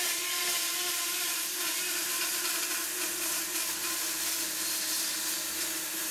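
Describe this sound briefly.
Industrial horizontal band saw cutting steadily down through a large round workpiece: a continuous whine of the running blade and drive with the hiss of the teeth in the cut.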